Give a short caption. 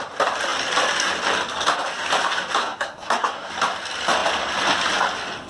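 Toy trucks pulled on strings over rough concrete, wheels and bodies scraping and rattling, with frequent small knocks.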